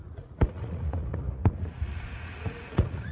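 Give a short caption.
Aerial fireworks shells bursting.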